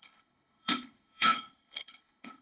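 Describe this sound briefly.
Hand hammer striking hot iron on an anvil, each blow with a short anvil ring. A run of five quick blows opens it.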